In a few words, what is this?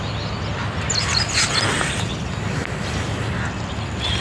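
ambience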